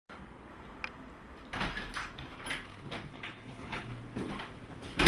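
Silence, then a bedroom door opening and footsteps on a hard floor, with a loud thump near the end as the door is shut.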